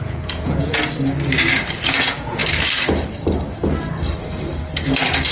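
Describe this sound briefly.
Thin metal heater-rod tubes clinking and rattling against one another as they are pulled by hand from a loose pile, in irregular clusters of sharp clatter, over a steady low hum.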